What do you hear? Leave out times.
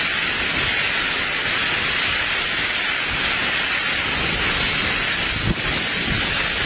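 Typhoon wind and heavy driving rain.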